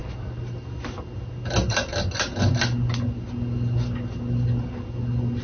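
Ceiling fan motor humming faintly and steadily. About one and a half seconds in comes a quick run of clicks and rattles as the pull-chain speed switch is worked, then the hum grows stronger and gains a higher note as the fan picks up to medium speed.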